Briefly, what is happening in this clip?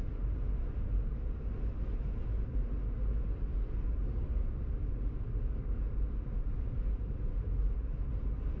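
A car driving on a dry paved road.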